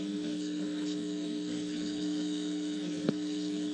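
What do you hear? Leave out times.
Steady electrical hum from a guitar amplifier connected to a homemade foxhole crystal radio.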